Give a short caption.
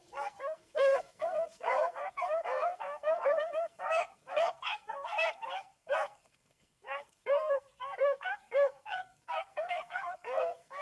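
A pack of beagles bays in chorus while running a rabbit's scent trail: many short, repeated calls overlapping one another.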